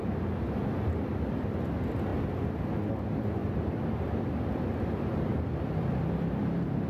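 A mosque congregation's many voices blending into a dense, steady murmur, with no single voice standing out.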